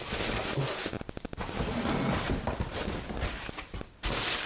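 Handling noise from a sneaker being packed into a cardboard shoebox: tissue paper rustling, with small knocks of shoe and box. A louder rustle starts near the end.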